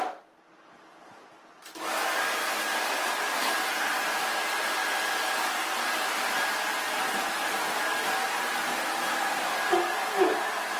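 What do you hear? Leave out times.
Upright vacuum cleaner running steadily on a tile floor, with a faint high whine over its rushing noise.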